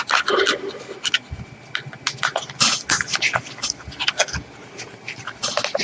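Irregular small clicks and scrapes as a stainless-steel Fogger V2 RBA atomizer is screwed onto a box mod and the mod is handled.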